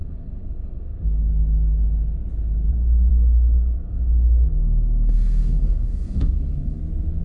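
Low rumble of a car idling while stopped at a red light, heard from inside the cabin; it gets louder about a second in. A brief hiss comes a little past halfway, then a single click.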